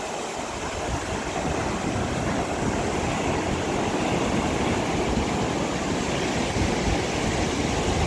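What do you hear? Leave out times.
Surf washing in on a sandy ocean beach.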